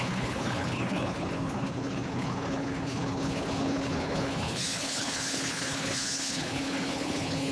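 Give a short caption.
Continuous machinery running at a structure fire, engines and pumps.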